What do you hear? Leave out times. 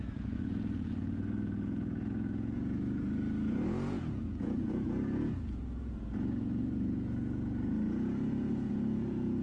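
ATV engine running under throttle.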